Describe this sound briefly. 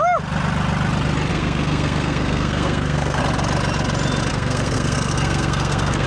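Tractor diesel engine running steadily under load while pulling a seed planter through tilled soil.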